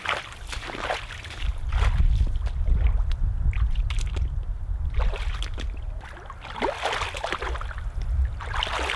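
Rubber boots splashing and squelching step by step through flooded marsh grass, then the raccoon carcass sloshed about in a shallow creek near the end as it is rinsed. A heavy low rumble runs through the middle and is the loudest sound.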